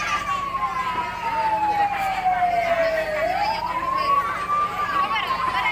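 A siren wailing in slow sweeps: a quick rise, then a long, slow fall, rising again about halfway through and falling once more.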